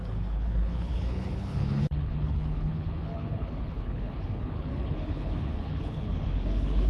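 Steady low outdoor rumble. It briefly cuts out about one and a half seconds in.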